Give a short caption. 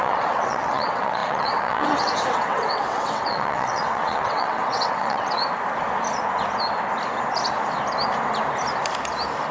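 Small birds chirping many times in short, high calls over a faint, steady outdoor rush.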